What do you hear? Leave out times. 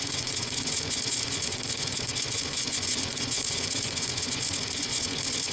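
Steady fine crackling noise over a low steady hum, with no distinct call or event standing out.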